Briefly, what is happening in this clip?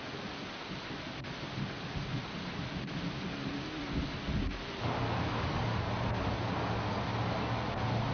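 Rain pattering on a car's windscreen and roof in a thunderstorm.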